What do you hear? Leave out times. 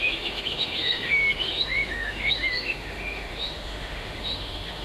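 Birds singing and chirping outdoors, a mix of short repeated trills and varied chirps, over faint background noise.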